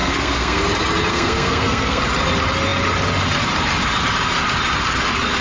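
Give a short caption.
Model train running on the layout.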